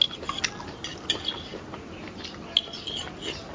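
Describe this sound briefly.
Metal fork clinking and scraping against a ceramic bowl while stirring and scooping moist stir-fried vegetables, in irregular sharp clicks.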